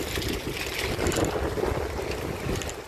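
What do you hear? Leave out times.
Wind buffeting the phone's microphone and a steady low rumble from riding over pavement, with frequent small rattles and knocks from bumps.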